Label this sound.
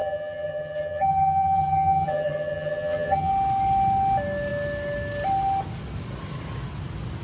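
level crossing alarm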